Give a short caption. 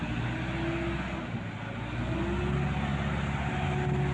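Engine running.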